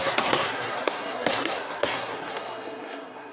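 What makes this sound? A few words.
fireworks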